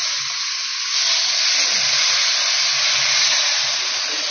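Mutton cooking water poured into a hot steel kadai of fried mutton masala, hitting the hot oil with a steady sizzling hiss.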